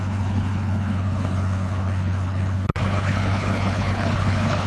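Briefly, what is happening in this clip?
Bulldozer's diesel engine running steadily at an even pitch, with no change in load.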